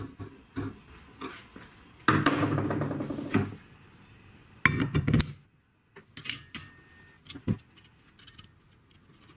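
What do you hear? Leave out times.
Steel workshop parts handled and screwed together by hand: nuts and threaded fittings clinking and scraping against each other, metal on metal, in short irregular bursts.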